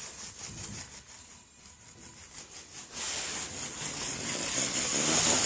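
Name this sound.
gearmotor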